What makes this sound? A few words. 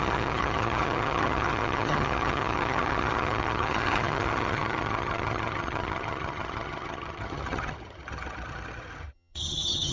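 rooster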